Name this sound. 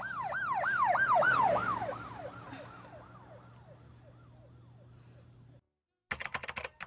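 siren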